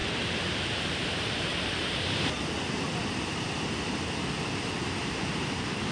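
Heavy rain pouring down in strong wind, a steady, dense rushing noise; the sound shifts slightly about two seconds in.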